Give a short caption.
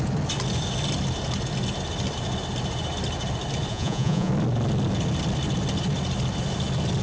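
Custom Harley-Davidson's V-twin engine running, a steady, loud, low rumble.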